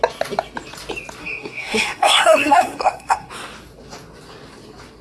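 A toddler's high-pitched squealing laugh, loud and wavering for under a second about two seconds in, after a few light knocks.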